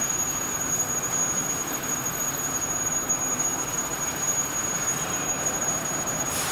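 Steady mechanical noise of meat-processing production machinery, such as conveyors and a packing line, running continuously, with a thin, steady high whine above it.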